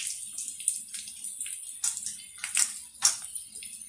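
A tempering of mustard seeds, cumin, pepper and dried red chillies sizzling in hot oil in a kadai: a steady sizzle with irregular sharp pops and crackles, a few louder pops in the second half.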